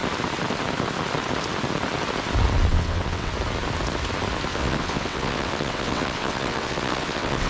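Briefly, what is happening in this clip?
Steady rain hissing on a wooded creek bed.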